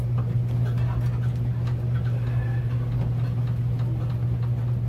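Light, irregular clicks and taps of small metal parts being handled, as the graphics card's bracket is screwed into the computer case. A steady low hum runs underneath.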